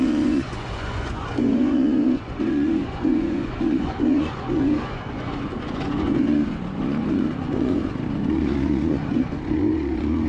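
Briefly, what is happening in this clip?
Dirt bike engine being ridden on a trail, revving up and down over and over with quick throttle changes.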